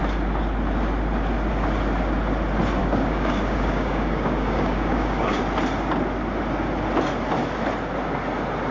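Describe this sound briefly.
British Rail Class 47 diesel locomotive, with its Sulzer 12LDA28 V12 engine, passing close with a freight train.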